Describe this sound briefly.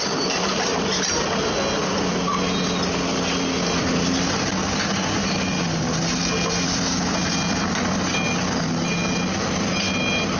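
Zoomlion ZE490EK-10 ripper excavator's diesel engine working under load as its ripper tooth tears through limestone, with rock grinding and scraping.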